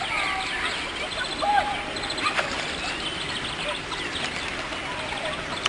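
Many birds chirping and calling at once, a busy chatter of short quick chirps, with calls from domestic fowl mixed in.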